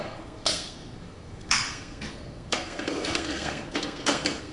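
Light clicks and knocks of kitchen utensils being handled, about half a dozen at irregular intervals.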